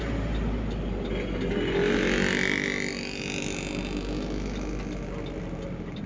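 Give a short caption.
A vehicle's engine running under road noise, heard from inside the cab while driving slowly.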